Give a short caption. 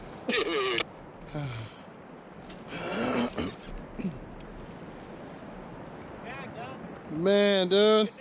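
A man's short wordless exclamations and gasps while he strains against a big fish on rod and reel.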